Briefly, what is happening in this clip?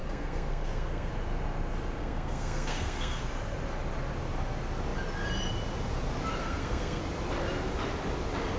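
New York City subway train running through an underground station: a loud, steady rumble of wheels on rail with occasional short squeals.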